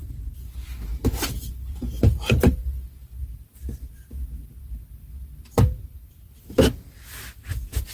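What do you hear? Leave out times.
Clicks and clunks from a Haima S5's centre-console controls being worked by hand, including the handbrake lever, over a low steady hum. There are about a dozen separate knocks.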